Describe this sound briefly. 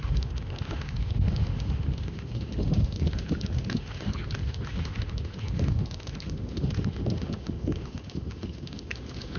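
Shallow water lapping and trickling at the shore's edge, over a steady low rumble.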